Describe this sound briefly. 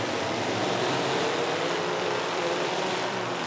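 Several demolition derby full-size pickup truck engines revving at once, their pitches rising and falling as the trucks accelerate and back off. Loud and continuous, with a few short sharp hits mixed in.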